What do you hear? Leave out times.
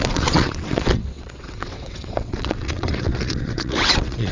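Clear plastic bags of soft-plastic fishing baits crinkling and rustling as hands rummage through them, with clicks, knocks and rubbing close to the microphone.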